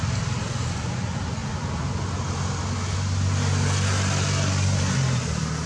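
A motor vehicle's engine running nearby, with a steady low hum. It grows louder with more road noise about halfway through, then fades near the end as it passes.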